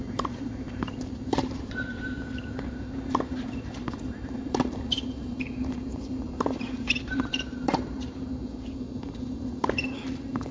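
Tennis rally on an outdoor hard court: sharp pops of the ball striking racquet strings and bouncing, about every one to two seconds, with the loudest hits about every three seconds. A steady low hum runs underneath.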